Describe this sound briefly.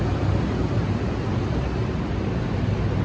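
Steady low rumble of outdoor noise: wind on the microphone mixed with city traffic.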